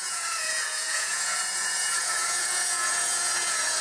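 Skil 77 worm-drive circular saw cutting through a wooden board, getting louder over the first second as the blade goes into the cut and then running steadily.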